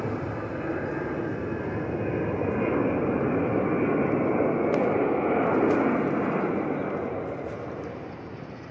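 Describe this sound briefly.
Twin-engine jet airliner climbing out overhead after takeoff.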